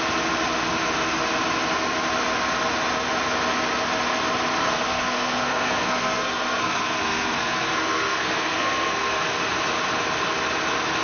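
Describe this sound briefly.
Monarch 10EE lathe running: the steady hum and whine of its motor-generator drive and turning spindle, several steady tones over a hiss.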